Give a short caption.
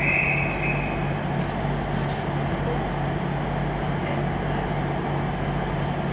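Class 158 diesel multiple unit standing at the platform with its diesel engines idling: a steady low drone with an even hum.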